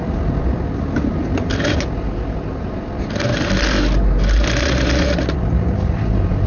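Industrial sewing machine stitching cotton fabric strips in two short runs of about a second each, separated by a brief pause, with fabric being handled.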